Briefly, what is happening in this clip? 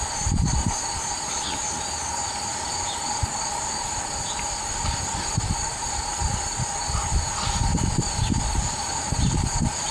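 Insects chirping in a steady, high, pulsing drone.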